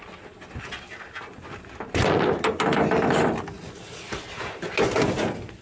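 Furnace blower-motor run capacitor being discharged by crossing its terminals with an insulated screwdriver: a sudden loud scraping clatter about two seconds in that lasts over a second, and a second shorter burst about five seconds in.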